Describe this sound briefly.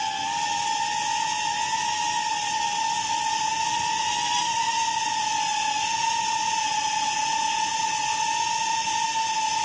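Small RC aircraft's electric motors whining steadily at a high pitch, wavering slightly.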